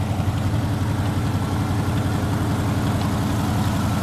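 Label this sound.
tractor engine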